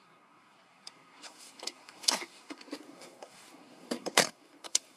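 Plastic clicks and knocks from a minivan's centre-console cup-holder tray being pulled out and handled: a string of separate sharp knocks, the loudest about four seconds in.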